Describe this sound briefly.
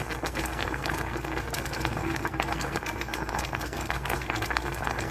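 Pot of shrimp and vegetable soup boiling: steady bubbling with a dense crackle of small pops.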